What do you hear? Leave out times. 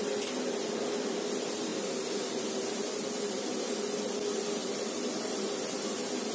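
Steady, loud hiss of a fiber laser cutting machine running while it cuts carbon steel sheet, with a faint steady hum underneath.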